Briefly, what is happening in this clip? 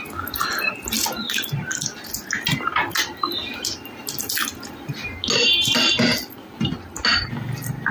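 Close-up eating sounds of rice and spicy chicken curry: wet squelching, smacking and chewing in irregular short clicks.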